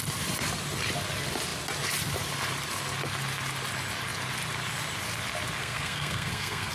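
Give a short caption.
Frog stew boiling hard in an aluminium pot: a steady bubbling hiss over a low steady hum.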